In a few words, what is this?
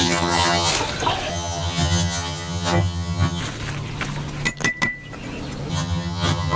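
pouring water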